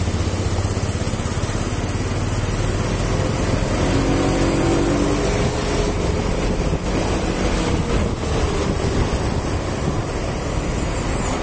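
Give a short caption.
Motor scooter under way in town traffic: a steady mix of its small engine, tyre and wind noise.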